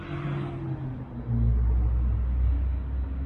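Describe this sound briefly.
City street traffic: motor vehicles passing through an intersection.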